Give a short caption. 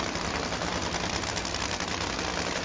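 Supercharged nitromethane-burning drag racing V8 running with a loud, rapid crackling rattle.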